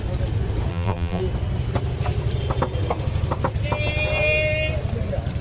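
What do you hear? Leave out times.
Busy street ambience: a steady low traffic rumble under background chatter.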